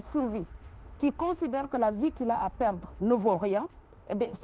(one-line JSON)
{"title": "Sound of Radio, performance, Toulouse, France - Extract of a sound performance in this wasteland", "date": "2017-12-16 20:33:00", "description": "An extract of the sound performance which proposes sound in headphones mixed by the field recording of this specific place of the waste ground. During the exhibition #Creve Hivernale#", "latitude": "43.63", "longitude": "1.48", "altitude": "138", "timezone": "GMT+1"}